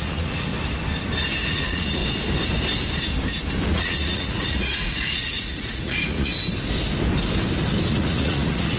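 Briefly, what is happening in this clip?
Diesel freight train passing close.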